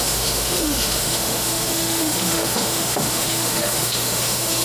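Tap water running steadily from a hose nozzle and splashing onto a fish on a cutting board, with a few light knocks in the middle.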